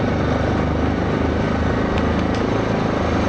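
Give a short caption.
ATV engine running under way, with tyre and road noise.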